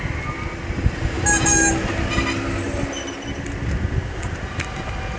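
Motor traffic noise: a steady low rumble of passing vehicles, with a short high-pitched horn-like toot about one and a half seconds in.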